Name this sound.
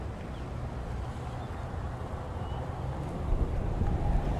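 wind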